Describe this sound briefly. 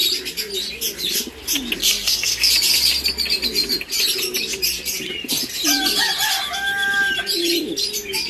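Several caged domestic pigeons cooing at once, their low, rolling calls overlapping continuously, with frequent rustling and clicks from the birds moving about.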